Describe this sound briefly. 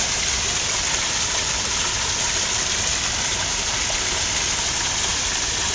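Garden waterfall pouring steadily over rocks, a continuous rushing hiss of falling water.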